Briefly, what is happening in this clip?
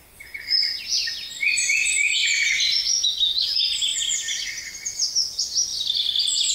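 Songbirds singing: a busy run of overlapping chirps, warbles and trills, coming in bouts with a few short lulls.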